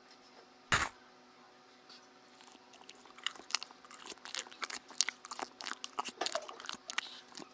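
Close-up biting and chewing of fresh fruit, watermelon among it: many small wet crunches and smacks, thickening from about three seconds in. A single loud thump about a second in.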